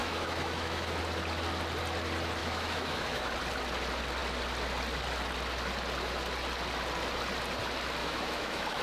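Rushing water of a stream, a steady, even rush.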